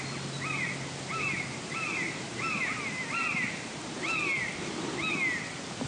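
A faint bird calling over and over, a short rising-and-falling note about every two-thirds of a second, some nine calls in all.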